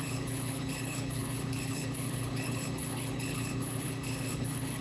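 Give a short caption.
Epilog Fusion M2 40 CO2 laser cutter raster-engraving wood: a steady loud hum of its fans and exhaust.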